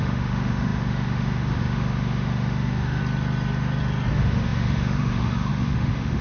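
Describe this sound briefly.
Countax A2050HE ride-on mower's Honda petrol engine running steadily while the mower is driven.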